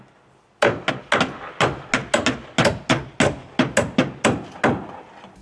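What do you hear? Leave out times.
Sharp knocks on wooden roof battens: a few scattered ones.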